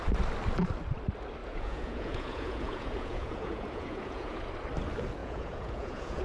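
Creek water running over a shallow riffle, a steady wash of noise. A few short knocks and bumps come in the first second or so.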